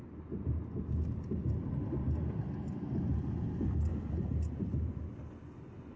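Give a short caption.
Road noise inside a moving car.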